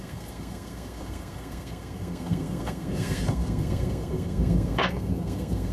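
Steady rain with thunder rumbling under it, swelling from about two seconds in and peaking around five seconds, with one short sharp tick near the peak.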